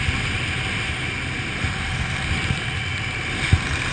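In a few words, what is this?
wind noise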